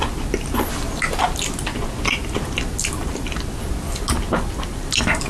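Close-miked mouth sounds of a person chewing a last mouthful, with scattered soft clicks.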